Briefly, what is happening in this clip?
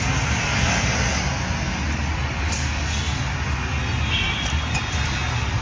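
Steady rumble of a road vehicle's engine running.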